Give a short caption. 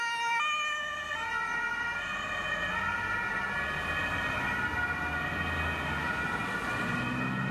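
German two-tone emergency-vehicle sirens (Martinshorn), alternating high and low notes, with more than one siren overlapping.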